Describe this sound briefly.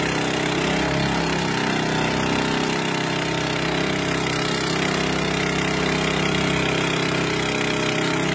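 Small engine driving the water bowser skid unit's pump, running steadily under load.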